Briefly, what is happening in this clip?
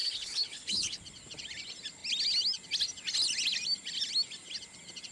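Wild duck calls: a fast, continuous run of high-pitched chirps and whistles in bursts, with short gaps between them.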